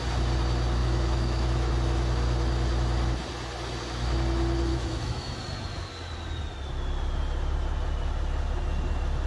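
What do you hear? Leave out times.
Aerial ladder platform fire truck's engine running steadily, as it does to drive the ladder's hydraulics.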